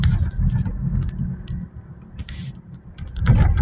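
Low engine and road rumble inside a moving car's cabin, with scattered light clicks and rattles through it.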